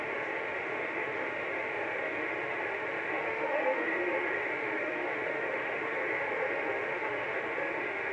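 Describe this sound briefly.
CB radio receiver hissing with steady static through its speaker between transmissions, over a low steady hum.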